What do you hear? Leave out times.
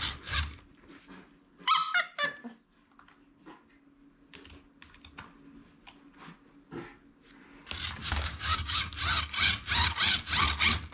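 Toy tuk-tuk pushed by hand across a carpet.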